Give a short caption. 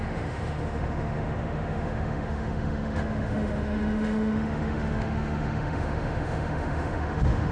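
Fire pumper truck's diesel engine idling steadily.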